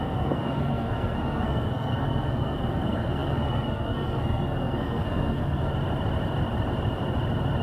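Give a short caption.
Combine harvester running while it unloads grain through its auger spout into a grain trailer.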